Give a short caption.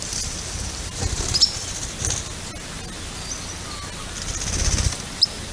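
Small birds chirping, short high calls scattered throughout, with a few louder rushing bursts.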